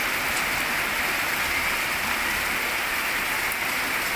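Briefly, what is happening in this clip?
Heavy rain falling steadily on puddles and a muddy dirt lane, an even, unbroken hiss of drops splashing.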